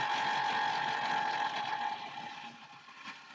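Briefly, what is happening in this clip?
Electric woodworking power tool with a dust extractor attached, running and machining a wooden workpiece.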